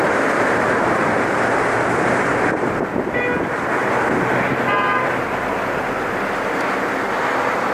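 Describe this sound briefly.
Steady rumble of distant street traffic coming in through the bell tower's louvred openings.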